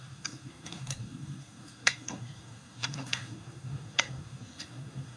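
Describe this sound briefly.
Snap-off utility knife blade shaving thin curls off a bar made of soap scraps pressed together, giving irregular soft crunching clicks.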